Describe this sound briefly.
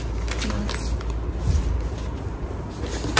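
Hands rummaging through packaged items in a cardboard box: packets crinkling and cardboard knocking.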